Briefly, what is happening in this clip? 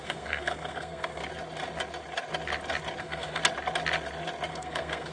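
Bicycle ride heard through a bike-mounted camera: a steady hum with fast, uneven ticking and rattling as road vibration shakes the camera and its mount.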